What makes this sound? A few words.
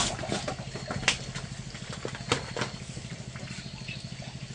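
animal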